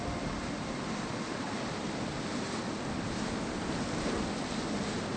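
Ocean surf washing steadily against a rocky shoreline. A low, steady hum begins near the end.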